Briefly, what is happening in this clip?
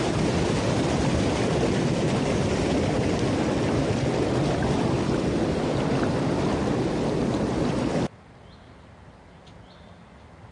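A river in spring flood, its water rushing steadily.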